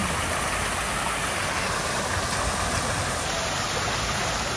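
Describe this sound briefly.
Small waterfall spilling into a lily pond: a steady splashing of falling water.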